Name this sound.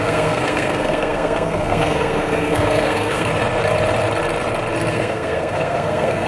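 drill press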